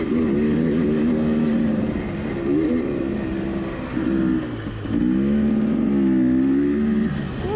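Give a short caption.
Dirt bike engine under hard riding, its note rising and falling again and again as the throttle is opened and closed.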